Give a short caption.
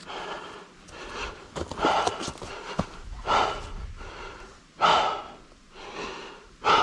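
Heavy, laboured breathing.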